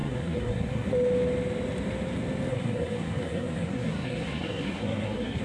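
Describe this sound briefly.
Airliner cabin noise during descent.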